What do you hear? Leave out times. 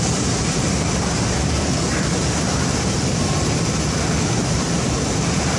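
A mixing machine running steadily while its blade turns through wet clay mould mixture: an even mechanical rumble with a hiss over it and no separate knocks.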